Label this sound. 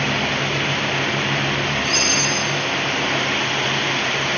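machinery hum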